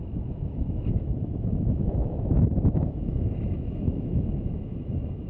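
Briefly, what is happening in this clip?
Wind rushing over the microphone of a paraglider pilot's camera in flight.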